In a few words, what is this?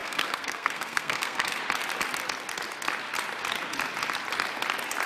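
applause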